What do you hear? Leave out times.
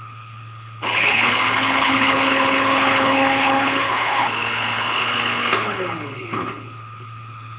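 Electric blender's dry-grinder jar grinding whole garam masala spices: after a few clicks and knocks.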